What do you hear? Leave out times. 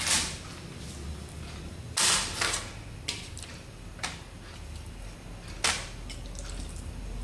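A scattering of faint taps and knocks, about ten of them.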